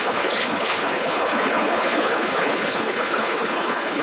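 Tomato sauce simmering with a steady hiss in a stainless steel sauté pan as butter melts into it. A metal spoon clinks against the pan three times in the first second.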